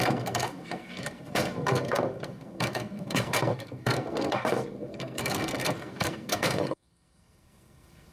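Foosball table in play: quick, irregular clacks of the ball and players striking one another and the table, with rods knocking. It cuts off suddenly about six and a half seconds in.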